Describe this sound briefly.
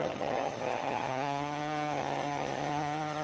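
Engine-driven circular saw of a portable sawmill ripping waru wood planks.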